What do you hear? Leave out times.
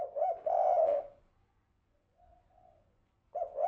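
Spotted dove cooing in four phrases of arched coo notes. The first phrase is the longest, and soft single notes come between the phrases. The bird is what Indonesian keepers call a 'kuk 3' tekukur with an old ('tua') voice.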